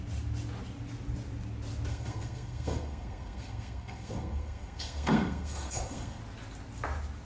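Soft paintbrush strokes on a wooden drawer front over a low steady hum, with two short sharp knocks about four and a half and five and a half seconds in.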